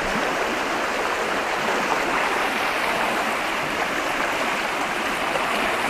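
Small stream rushing steadily over flat rock and through shallow rapids, a constant splashing flow of water.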